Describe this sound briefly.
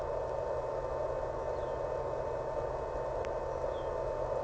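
Steady static hiss with a low hum and a constant high tone, the audio channel of an analog FPV video link.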